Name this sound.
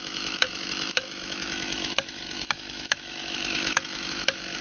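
chainsaw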